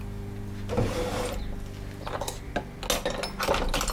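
Metal tools and small parts clinking and rattling, with a brief rustle about a second in and a run of sharp clicks in the second half, over a steady low hum.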